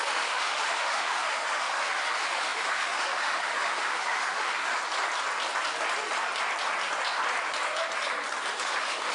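Audience applauding, many hands clapping steadily as a dance performance ends.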